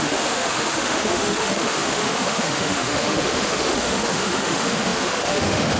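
Steady rush of flowing water from a mountain stream, an even noise without any distinct events.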